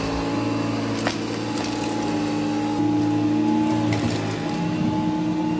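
Gtech AirRam K9 Mk2 cordless upright vacuum running over carpet: a steady motor hum with a higher whine and the rush of the spinning brush bar, with a few sharp ticks and crackles as woody debris is swept up.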